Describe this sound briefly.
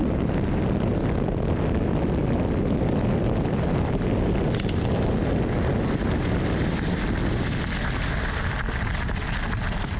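Wind rushing over the microphone of a mountain bike's on-board camera, with tyres rumbling on a gravel track at speed.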